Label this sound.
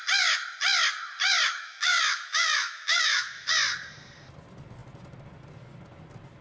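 crow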